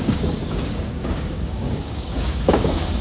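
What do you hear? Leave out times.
Train gathering speed after pulling out of the station. A steady low rumble with irregular sharp clacks of the wheels over the rail joints.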